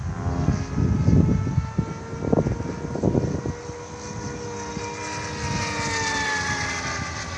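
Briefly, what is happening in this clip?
Gaui R5 radio-controlled model aircraft flying overhead: its motor and propeller give a steady whine that slowly falls and rises in pitch as it passes. A few gusts of wind buffet the microphone.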